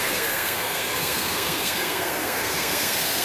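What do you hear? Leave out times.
Long-distance passenger train passing close by at speed without stopping: a loud, steady rush of wheels on rails and moving air.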